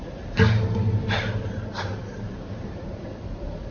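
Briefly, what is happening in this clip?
A man's heavy, strained breathing as he climbs a rock face: a string of short gasping breaths.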